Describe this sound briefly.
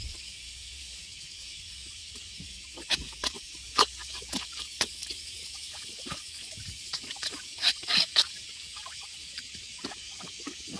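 Grass being cut by hand with a sickle and pulled from a ditch bank: scattered short rustles and snips, coming in clusters, over a steady high hum of insects.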